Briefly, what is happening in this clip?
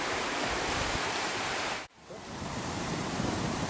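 Sea surf washing and breaking over shore rocks, a steady rush of water, with wind gusting on the microphone in low rumbles.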